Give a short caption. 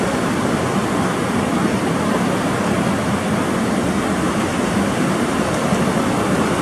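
Steady rush of a river's waterfalls and rapids over rock, an even unbroken roar of water.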